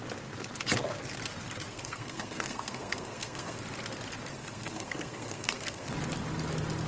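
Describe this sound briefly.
Light clicks and knocks of coffee gear being handled on a plastic table as an AeroPress is loaded with grounds and pressed into a mug.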